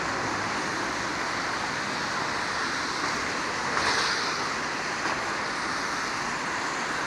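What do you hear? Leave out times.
Steady city street traffic: cars and vans passing on a wet road, a continuous hiss of tyres on wet asphalt under engine noise.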